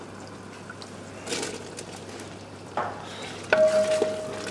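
Boiled kidney beans tipped into a simmering curd gravy and stirred with a wooden spoon in a metal pan: soft, wet stirring and scraping. It is faint at first and picks up in the second half.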